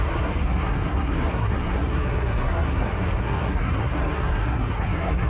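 Loud, steady rush of a flooded mountain river in spate, its muddy torrent churning.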